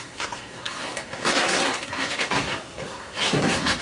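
Clear plastic packaging bag rustling and crinkling as it is handled, in two short bursts with a sharp knock between them.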